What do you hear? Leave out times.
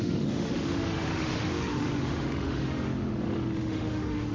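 Yamaha R1 60th Anniversary's crossplane inline-four with an Austin Racing exhaust, heard from the saddle over heavy wind rush as it slows from highway speed.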